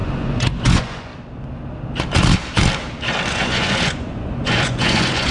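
A 3/8-inch impact wrench hammering out the AC compressor's last 12 mm mounting bolt in several short rattling bursts, with a few sharp clicks before them.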